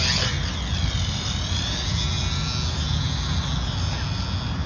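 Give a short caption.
Small electric motor and propeller of a 22-inch foam RC model plane whining at high speed.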